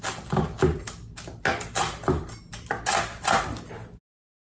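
Kitchen knife chopping strips of cooked bacon on a wooden cutting board: a run of uneven taps, two or three a second, until the sound cuts off to silence about four seconds in.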